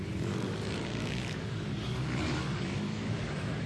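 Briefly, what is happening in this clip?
Several pit bike engines racing, revving hard and dropping back over and over with overlapping rising and falling pitches, loud and echoing inside an arena hall.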